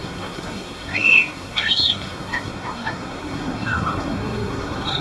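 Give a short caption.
Pied butcherbird singing a run of short, clear whistled notes, some gliding up or down.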